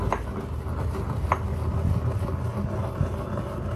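Stone mortar and pestle grinding dry-roasted fenugreek seeds and cumin: a steady rough grinding rumble, with two sharp clicks of the pestle striking the stone about a second apart and a lighter one later.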